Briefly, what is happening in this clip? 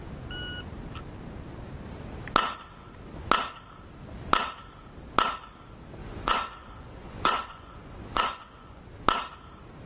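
A shot-timer beep.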